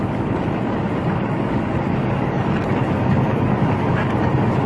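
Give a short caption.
Steady cab noise of a semi-truck cruising on the highway: a diesel engine drone mixed with tyre and wind noise.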